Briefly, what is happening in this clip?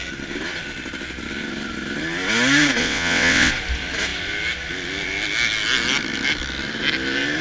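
2005 Suzuki RM250 two-stroke motocross bike's engine revving up and down again and again as it is ridden hard through the gears, over a steady hiss.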